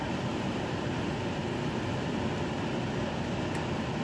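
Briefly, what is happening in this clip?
Beaten eggs frying in a hot nonstick pan, sizzling.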